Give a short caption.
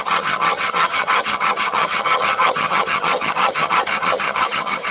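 Hand saw cutting through green bamboo poles with rapid, even back-and-forth strokes.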